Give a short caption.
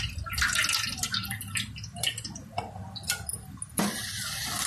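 Tamarind water dripping and splashing as it is strained through the fingers from a steel bowl.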